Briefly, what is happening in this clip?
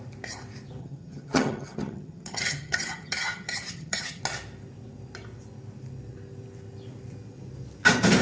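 Dishes and cutlery clinking and knocking as they are handled, in irregular strokes.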